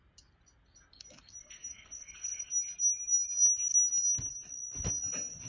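A steady high-pitched whine sets in about half a second in and holds, over scattered clattering, with two heavy thumps near the end.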